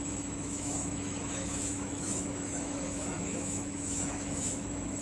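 Bakery machinery running steadily, most likely the dough divider-rounder, with a constant low hum, a thin high whine and a faint swish repeating roughly every half second.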